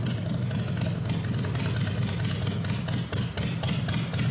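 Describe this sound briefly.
Harley-Davidson air-cooled V-twin engine of a custom chopper running on the stand at a steady idle, with a few brief throttle rises.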